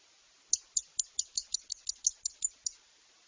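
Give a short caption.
날베짱이 katydid stridulating.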